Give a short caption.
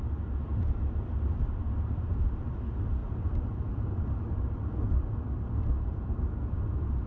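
Car driving at highway speed, heard from inside the cabin: a steady, deep rumble of road and engine noise.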